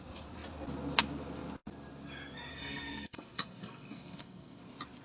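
Black vinyl electrical tape being pulled off the roll and wrapped around a wire splice: a crackly peeling noise with sharp handling clicks, the loudest about half a second in. A faint animal call sounds in the background near the middle.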